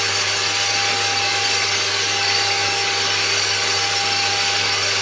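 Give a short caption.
Steady fan rush of a variable frequency drive (VFD), its cooling fan blowing hard, mixed with the run of a 2.2 kW water-cooled high-frequency spindle at 24,000 RPM. Several constant steady tones sit over the even rush, with no change in speed.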